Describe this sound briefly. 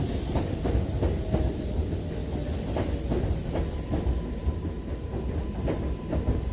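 Elevated metro train running in along the track and passing close by, a steady rumble with its wheels clacking rhythmically over the rail joints.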